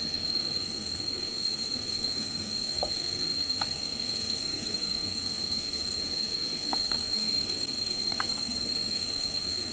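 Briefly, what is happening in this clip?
A steady high-pitched whine holding one pitch throughout, over a low hiss.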